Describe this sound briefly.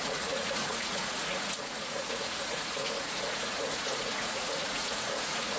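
Steady rain falling and spattering on a wet paved surface, an even hiss without breaks.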